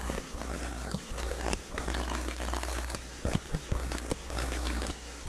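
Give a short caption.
Steady hiss and low mains hum with scattered crackles and no programme sound: the background noise of an old off-air TV recording while the station card is up.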